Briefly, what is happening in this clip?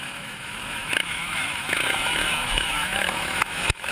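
Motocross bike engine revving hard, its note rising and falling with throttle and gear changes as it races around a dirt track, heard close up from a camera on the rider, with wind rushing over the microphone.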